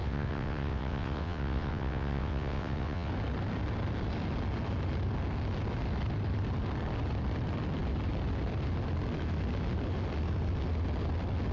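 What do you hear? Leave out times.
Train running steadily over a steel truss railway bridge, heard from beside the carriage: a loud, unbroken rumble of wheels and running gear with heavy wind on the microphone.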